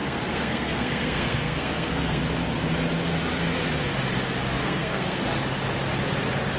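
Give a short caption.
Road traffic noise with a vehicle engine humming, its pitch stepping up and down a few times as it holds.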